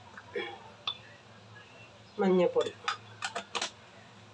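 Several sharp clinks and taps of kitchen utensils against a steel mixer-grinder jar as ingredients are added. A short voice sounds just before them, over a low steady hum.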